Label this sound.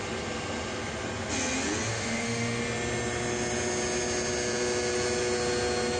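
skate sharpener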